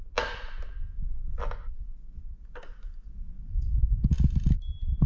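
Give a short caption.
Trickstuff Piccola hydraulic disc brake parts (lever with hose, caliper, bolts, washers) being handled on and off a kitchen scale: a string of short rustles, taps and small clinks.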